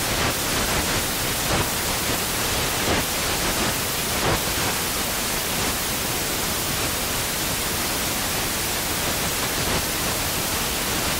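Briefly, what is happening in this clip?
Loud, steady static-like hiss, strongest in the high range, with a few faint clicks and nothing else standing out above it.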